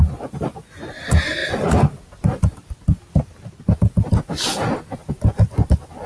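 Laptop keyboard keys tapped as a word is typed, a string of short, irregular clicks.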